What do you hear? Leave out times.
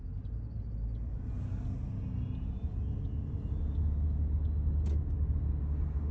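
Car cabin noise as the car pulls away from a stop.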